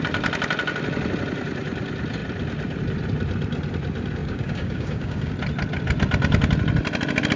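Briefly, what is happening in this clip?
Kubota walking tractors' single-cylinder diesel engines running steadily under load, hauling trailers of rice sacks through a muddy field.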